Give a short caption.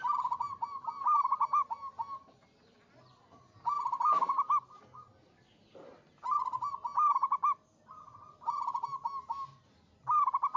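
Zebra doves (perkutut) cooing, several birds answering one another.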